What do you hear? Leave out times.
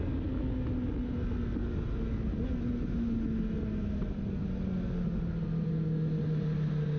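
Kawasaki ZX-7R's 750 cc inline-four engine heard from onboard at speed with wind rush.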